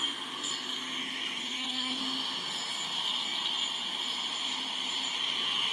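Electric angle grinder with a sanding disc running at a steady whine while lightly abrading the wall of a cow's claw, cleaning and roughening the horn so the glue for a claw block will hold.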